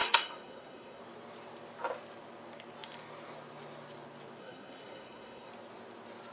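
Small metal clicks and knocks as a steel screwdriver and the cast-iron frog of a Stanley No. 3 hand plane are handled during disassembly: two sharp clicks at the start, a softer knock about two seconds in, then a few faint ticks.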